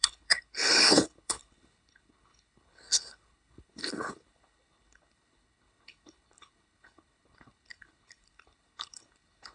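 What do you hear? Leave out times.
Close-miked eating sounds: wet chewing and mouth noises as rice and mutton curry are eaten by hand.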